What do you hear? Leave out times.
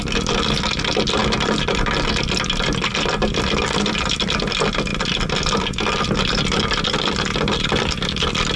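Frittelle frying in hot oil.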